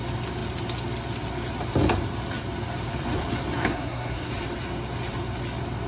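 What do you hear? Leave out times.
Ground beef and vegetables sizzling in a nonstick frying pan while a wooden spatula stirs them, with a few knocks of the spatula on the pan.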